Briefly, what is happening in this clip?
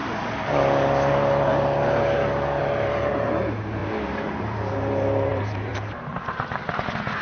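Classic cars racing past one after another on a closed tarmac road stage, engines revving hard through the bends. The engine notes climb as the cars accelerate away.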